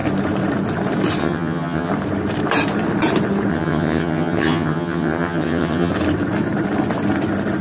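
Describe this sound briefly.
Metal ladle stirring a simmering pork-and-greens stew in a metal wok, knocking and scraping against the pan in scattered clinks.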